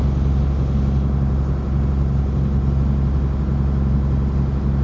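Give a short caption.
Engine of a small wooden tour boat under way, a loud, steady low drone that holds one pitch.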